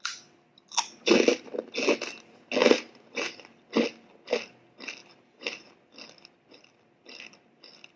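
Close-up crunching of a small crispy rolled snack. A couple of sharp bites come in the first second, then steady crunchy chewing at about two chews a second, growing fainter as the mouthful is chewed down.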